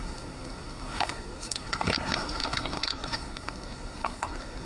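Small plastic clicks and rattles of spring-loaded test-hook clips being fastened to the legs of an electrolytic capacitor, then two quick clicks near the end as the MK-328 component tester's test button is pressed.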